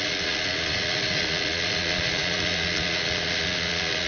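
Steady hiss with a low electrical hum and a few fixed tones underneath: the recording's background noise, with no speech.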